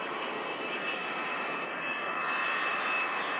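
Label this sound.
jet airliner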